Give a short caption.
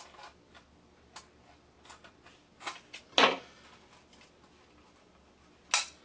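Scattered clicks, taps and clacks from a tin toy robot's metal body and hard plastic arm bellows being handled and turned over in the hands. A few sharper clacks stand out.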